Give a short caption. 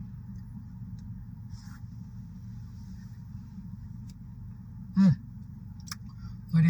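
Low, steady rumble of a car idling, heard from inside the cabin while it sits stopped in traffic, with a few faint clicks and small knocks.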